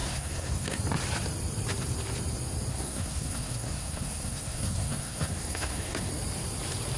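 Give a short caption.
Steady outdoor background noise, a high hiss over a low rumble, with a few scattered sharp clicks.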